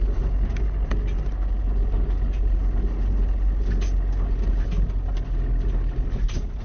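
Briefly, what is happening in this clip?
A vehicle driving on the road.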